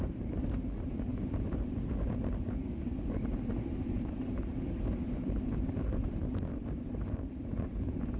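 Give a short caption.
Wind rushing over the microphone of a road bike's on-board action camera while riding in a pack, with a steady low rumble of tyres on asphalt and scattered small clicks and rattles.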